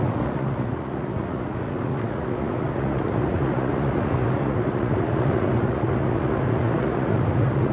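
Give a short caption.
Loud, steady drone of a 1000-foot lake freighter's engines and machinery passing close by, with a constant low hum, over the rushing wash of water churned up at its stern.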